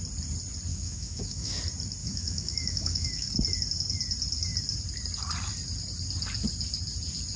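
Wooden canoe paddled along a lake edge, with soft knocks from the paddle, the clearest a little under three and a half seconds in. Insects keep up a steady high, fast-pulsing trill, and a bird gives a row of about five short falling chirps midway through.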